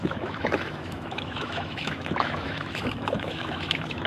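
Inflatable kayak being paddled on calm water: paddle blades dipping and water splashing and dripping in many small irregular splashes, over a low steady hum.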